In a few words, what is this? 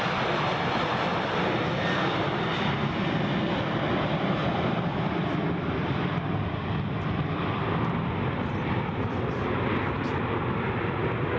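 jet engine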